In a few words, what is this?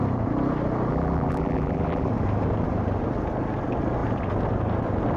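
motorcycle engine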